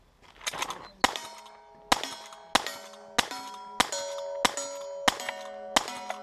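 Lever-action rifle fired about ten times in quick succession, a shot every two-thirds of a second or so, each hit setting the steel targets ringing, the ring carrying on between shots.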